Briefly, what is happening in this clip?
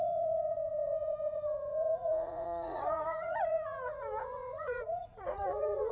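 Wolves howling.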